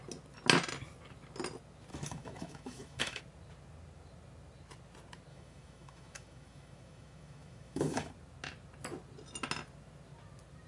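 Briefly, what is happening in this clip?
Small plastic Beyblade parts and their clear plastic packaging bag being handled: scattered light clicks and crinkles.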